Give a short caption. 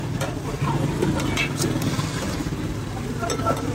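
A steel ladle scooping in a large steel pan of mutton curry and tapping against a steel container, a few light clicks over faint background chatter.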